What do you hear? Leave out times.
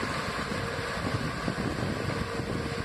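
Massey Ferguson 205 sugar cane harvester running steadily as it cuts cane: a constant engine drone with a held whine.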